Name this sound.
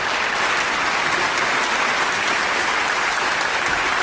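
applause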